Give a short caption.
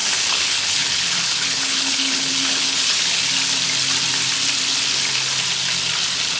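Breaded chicken strips deep-frying in hot oil in a turkey-fryer pot: a steady, crackling sizzle of bubbling oil.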